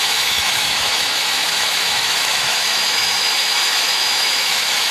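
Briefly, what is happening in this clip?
Electric motor and blade of a curb-grooving machine cutting a groove into a concrete landscape curb.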